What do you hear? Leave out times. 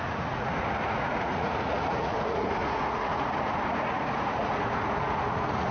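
Steady road traffic noise from cars and trucks passing on a busy multi-lane road.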